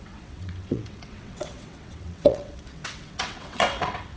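A few light, separate knocks and taps of kitchen utensils being handled, the sharpest about halfway through, as a plastic cup is set down on a silicone baking mat.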